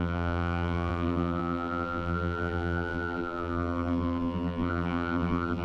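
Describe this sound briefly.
Emergency vehicle siren: one slow rising and falling wail.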